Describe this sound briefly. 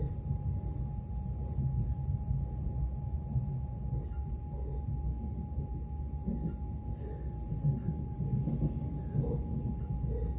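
Interior running noise of an MCC Lastochka (Siemens Desiro ES2G) electric train at speed: a steady low rumble of wheels on rail with a constant thin whine.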